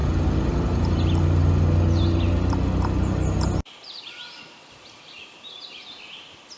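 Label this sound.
birds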